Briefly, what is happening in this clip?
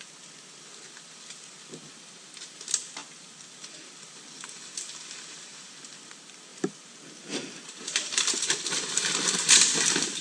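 Leaves and branches rustling and snapping in thick woodland brush, with a few sharp knocks.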